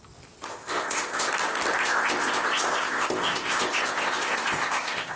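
Audience applauding, building up over the first second and then cut off abruptly near the end.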